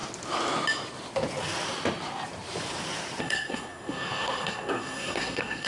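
Forks clinking on plates as people eat and serve food: a series of scattered sharp clinks, several with a brief ring.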